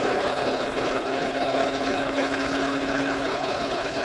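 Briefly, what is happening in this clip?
C5 Corvette Z06's LS6 V8 engine running at speed, heard from inside the cabin.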